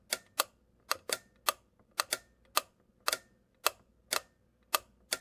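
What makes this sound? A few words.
clicks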